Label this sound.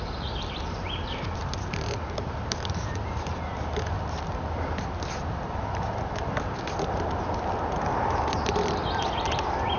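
grafting tape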